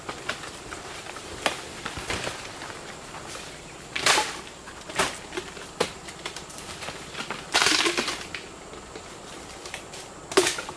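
Irregular knocks and cracks, about eight of them spread unevenly, with one longer rustling scrape a little past halfway.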